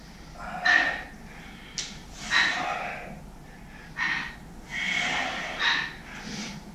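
Heavy breathing of people doing push-ups: a series of short, forceful breaths, about one every second to second and a half.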